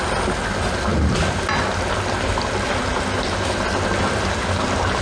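Thin ridge gourd and patra curry simmering in a non-stick pan, a steady bubbling hiss, while a steel ladle stirs through it. The ladle clicks sharply against the pan once, a little under two seconds in.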